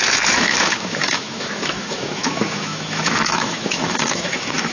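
Plastic bag crinkling and betel leaves rustling as hands prepare a betel quid. The crackle is densest in the first second, then thins to faint scattered rustles and small taps.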